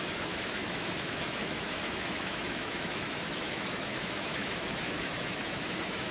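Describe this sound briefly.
Steady, even rushing noise like running water or rain, with no tune, beat or voice standing out.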